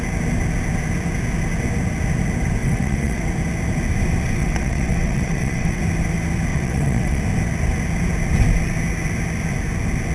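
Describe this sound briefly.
Car interior noise while driving: a steady engine drone under tyre and road rumble, heard inside the cabin.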